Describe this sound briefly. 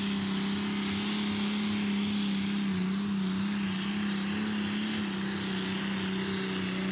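A pulling tractor's engine running hard under load as it drags a weight-transfer sled.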